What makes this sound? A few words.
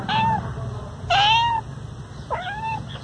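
cat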